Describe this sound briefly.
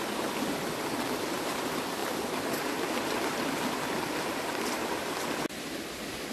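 Steady outdoor rushing noise.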